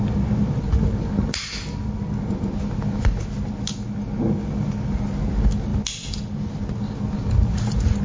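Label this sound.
pocket knife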